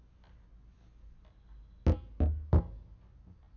H2Orchester des Mobilen Musik Museums - Instrument Wassertrommeln - temporärer Standort - VW Autostadt
weitere Informationen unter
vw autostadt